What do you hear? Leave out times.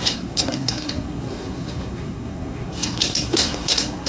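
A dog's claws clicking on a laminate floor as it walks about, in irregular clusters of light ticks, over a faint steady low hum.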